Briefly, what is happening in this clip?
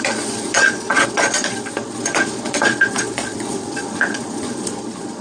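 Metal spatula scraping and tapping against a cooking pan while stirring chicken pieces.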